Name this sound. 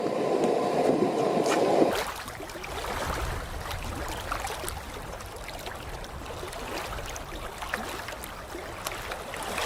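forge burner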